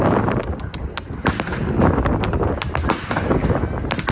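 Aerial fireworks bursting overhead: a run of sharp bangs and cracks at irregular intervals, the loudest about one and a half, three and four seconds in.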